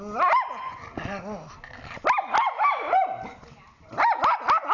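Pug barking and yowling in short high-pitched yips that rise and fall in pitch, coming in bursts with a quick run of about five near the end: the excited yowling 'talk' typical of a feisty pug.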